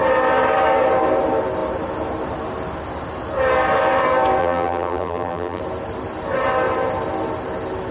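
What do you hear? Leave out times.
Approaching freight locomotive's Leslie RS5T air horn sounding a series of long blasts with one short one, the standard warning for a grade crossing.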